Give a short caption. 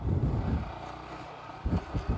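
A Yamaha R15 V4's 155 cc single-cylinder engine revving in about four short bursts as the motorcycle is worked back over leaf-covered forest ground up to the road's edge.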